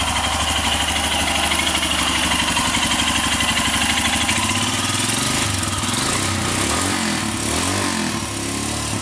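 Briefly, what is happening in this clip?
Royal Enfield Himalayan's single-cylinder engine idling with an even pulse.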